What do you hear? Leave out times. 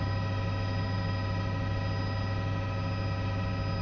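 Steady cabin drone of a turbine-powered surveillance aircraft, heard on the crew's audio.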